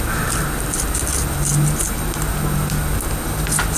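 A few faint, light clicks and ticks of a modelling blade and small model track links against tape and a cutting mat, over a steady low hum.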